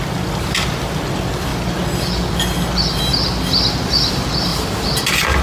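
Paintbrush and ceramic fairy-house piece being handled over a paint plate: light clicks and taps, one right at the start, one about half a second in and a small cluster near the end, over a low steady room hum. A faint series of short high chirps runs through the middle.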